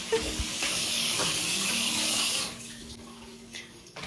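Tap water running, shut off about two-thirds of the way through; a low steady hum carries on underneath.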